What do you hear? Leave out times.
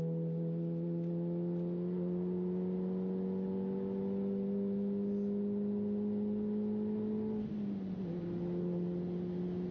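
Tuned Mk7 VW Golf GTI's turbocharged 2.0-litre four-cylinder, running about 400 hp on a bigger turbo, pulling hard through the gears, heard from inside the cabin.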